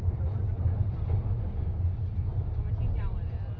from Yishan Road Station to Xujiahui station, Messages broadcast station, walking in the Station, Binaural recording, Zoom H6+ Soundman OKM II